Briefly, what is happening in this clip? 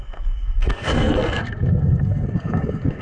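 Dive gear knocking and clattering on a boat deck.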